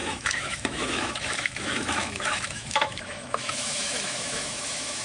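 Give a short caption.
A spatula stirring quail curry in a large metal cooking pot, with irregular clinks and scrapes against the pot.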